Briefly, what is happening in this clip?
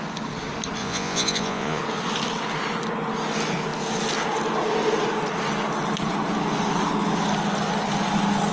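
An engine running steadily at an even pitch.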